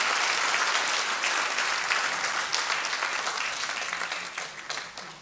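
Audience applauding after a talk. The clapping is steady at first, then thins out and dies away near the end.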